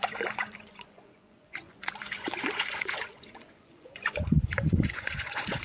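A hooked rainbow trout splashing at the water's surface in three bursts, the last with heavy low thumps.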